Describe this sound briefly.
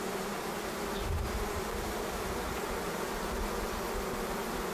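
A swarm of honey bees humming steadily while clustered on the front of a nucleus hive.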